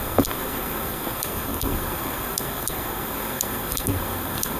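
A loose mechanical keyboard switch pressed by hand right at the microphone, giving about ten faint clicks at uneven intervals. The switch has a click that can be felt but makes little noise.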